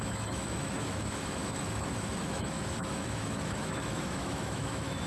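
Steady running noise of a potato washer's floating-debris removal with air assist: agitated, aerated water churning in a steel flume over the hum of running machinery, with a faint steady tone.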